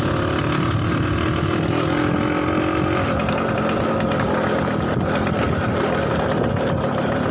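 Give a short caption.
TVS M80 moped's small two-stroke single-cylinder engine running while riding on a rough dirt track.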